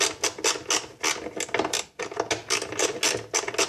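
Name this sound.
tool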